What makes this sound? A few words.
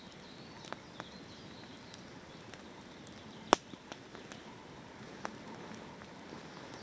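campfire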